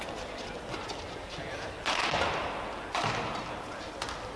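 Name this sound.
badminton racket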